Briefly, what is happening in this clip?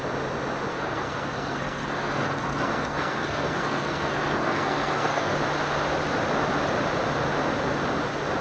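Seawind seaplane in flight, its engine and propeller running steadily at an unchanging pitch, heard through a camera mounted on the plane.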